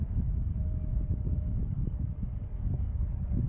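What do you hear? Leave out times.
Wind buffeting the microphone of a camera on a moving recumbent trike, a heavy low rumble that gusts unevenly, mixed with rolling noise.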